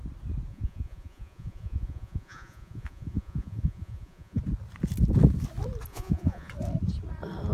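Low, gusty rumble of wind on the phone's microphone, with faint voices talking from about five seconds in.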